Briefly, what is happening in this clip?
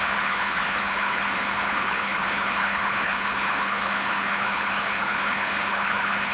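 Hair dryer running steadily: a constant rush of air with a low hum.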